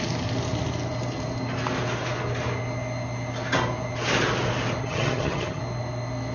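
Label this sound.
garden hose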